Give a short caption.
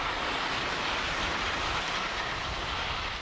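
Wind rushing over a moving action camera's microphone, with a steady rumble and a hiss of skis sliding over snow during a downhill run.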